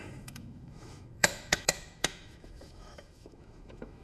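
Click-type torque wrench tightening the camshaft Vanos bolts to 85 Nm, with tool-on-metal handling rattles and four sharp metallic clicks in quick succession about one and a half seconds in, the wrench signalling that the set torque is reached.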